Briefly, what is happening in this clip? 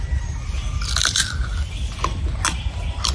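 Crisp crunching bites and chewing of a green, unripe mango.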